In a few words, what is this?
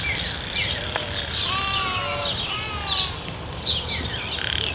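birds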